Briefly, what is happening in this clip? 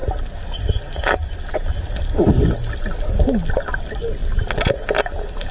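Water sloshing and gurgling around a camera moving between the surface and underwater, with a heavy low rumble of moving water on the camera's microphone and a few sharp clicks.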